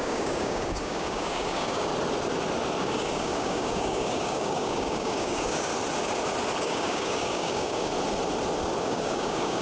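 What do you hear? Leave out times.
Sea of Azov surf: small waves breaking and washing up onto a sandy beach in a steady rush.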